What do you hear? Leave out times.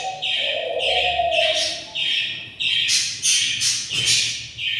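A brood of budgerigar chicks, about 19 days old, chirping rapidly and almost without pause.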